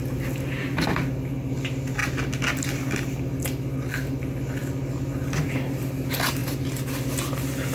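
A person biting and chewing fried chicken wings close to the microphone: scattered small clicks and crunches, with one louder knock about half a second in, over a steady low hum.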